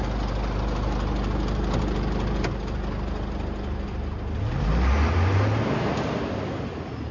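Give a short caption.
Scania 94D 230's 9-litre five-cylinder diesel idling steadily.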